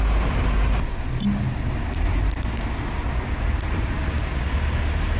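Outdoor background noise: a steady low rumble like distant road traffic. It changes abruptly about half a second in, and a few faint sharp clicks come near the middle.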